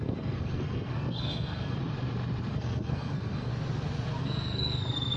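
Steady outdoor noise of heavy rain and motorcycle traffic on a wet road, with wind rumbling on the microphone. A thin, high, wavering tone starts about four seconds in.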